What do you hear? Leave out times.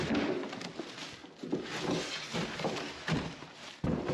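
Plastic packaging bag crinkling and rustling as a portable fridge freezer is lifted out of its box and unwrapped, with an occasional knock or thunk.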